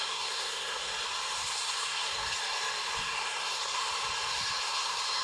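GWR King class steam locomotive 6023 King Edward II standing with its safety valves blowing off: a loud, steady hiss of escaping steam. This is the sign of the boiler at full working pressure.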